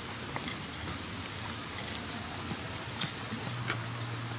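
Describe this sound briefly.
Continuous high-pitched insect chorus of cicadas or crickets, holding one steady shrill note, with a few sharp knocks from handling equipment.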